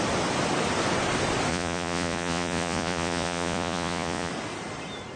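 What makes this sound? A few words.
ocean surf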